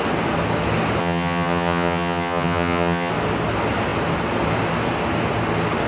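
Steady outdoor background noise: an even rushing hiss, like wind or distant traffic, with a low steady hum underneath and no distinct events.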